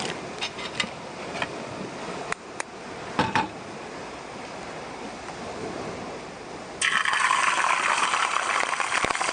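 A few metal clinks at a small camping cook pot, then an egg dropped into the hot pot on a gas cartridge stove starts sizzling suddenly and loudly about three quarters of the way in, a dense steady frying hiss.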